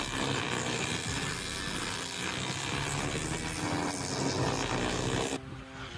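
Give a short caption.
Racing motorcycles going past at speed, the engine note sliding up and down in pitch as each bike passes.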